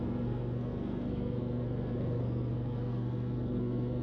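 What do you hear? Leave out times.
Riding lawn mower engine running steadily at constant speed while mowing, a steady, even hum.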